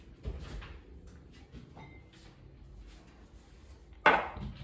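Knocks and clatter of things being handled in a kitchen, with one sharp, loud knock about four seconds in.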